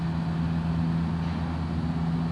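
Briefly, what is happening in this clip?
Steady low machinery hum, a motor running at a constant pitch.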